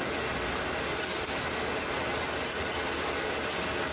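Induction cooktop running at high power, its cooling fan giving a steady noise with a faint steady hum over it.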